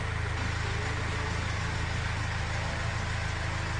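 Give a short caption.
Freshly swapped Subaru 2.0-litre boxer diesel engine idling with a steady low drone.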